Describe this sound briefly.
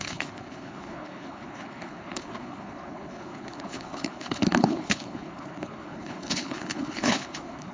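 A dog digging and pawing at ice-crusted snow: scattered crunches and scrapes as the frozen crust breaks.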